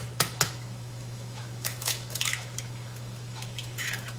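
An egg tapped a few times against the rim of a bowl, then faint crackling twice as the shell is broken open and pulled apart, over a steady low hum.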